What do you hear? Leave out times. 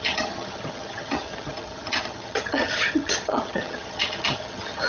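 A sparrow's beak pecking at a pane of glass.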